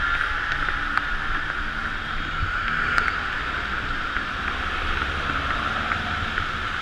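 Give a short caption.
Steady hiss of a bicycle rolling over a rain-soaked street, tyres spraying water, with a low rumble underneath and a few sharp ticks.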